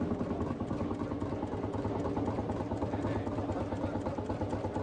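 Old tractor engine running steadily at idle with a fast, even beat.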